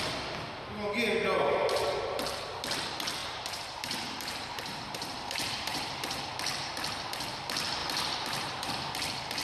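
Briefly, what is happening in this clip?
Jump rope slapping a hardwood floor on each turn, a fast, even rhythm of taps that keeps going steadily.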